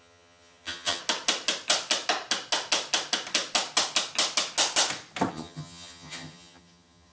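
A pencil tapped rapidly on a tabletop, about seven sharp taps a second for some four seconds, then a few slower, weaker taps before it stops.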